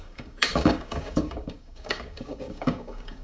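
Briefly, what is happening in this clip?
Knocks and clatter of the plastic and metal body of a mobility scooter being handled, as its loose floor pan and frame are moved by hand.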